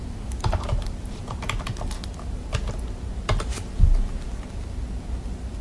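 Typing on a computer keyboard: a short run of separate keystrokes, then a dull thump about three and a half seconds in.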